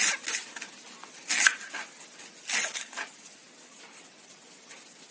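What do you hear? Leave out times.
Small knife cutting banana stem into cubes on a wooden block.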